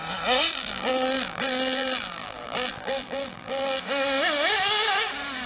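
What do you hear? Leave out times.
Nitro 1:8 scale RC buggy's small two-stroke glow engine revving up and down as it races, its high note rising and dropping in quick repeated swells as the throttle is opened and closed.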